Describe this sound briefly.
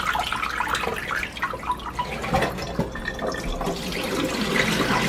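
Water splashing and sloshing as a bunch of callaloo leaves is dunked and swished in a stainless steel pot of water in a kitchen sink, washing the leaves.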